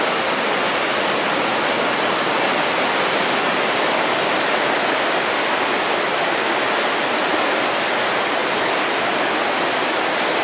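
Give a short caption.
Steady, even rush of fast-flowing water from a stream running below a waterfall.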